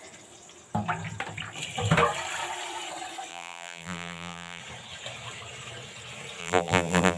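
Water running from a tap and splashing as a vessel fills, with pots and dishes knocking about one and a half seconds in and again near the end.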